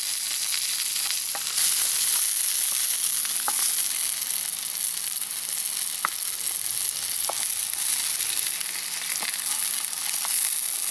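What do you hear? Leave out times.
Food frying in a pan over a campfire.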